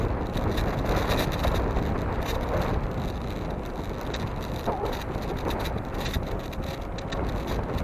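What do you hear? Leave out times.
Steady wind rush on the microphone with road rumble from a camera moving along a freshly paved asphalt road.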